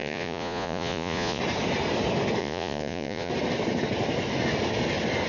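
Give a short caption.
Howrah Rajdhani Express passing at high speed.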